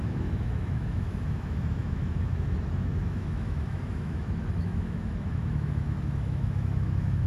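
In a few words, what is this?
excavator engine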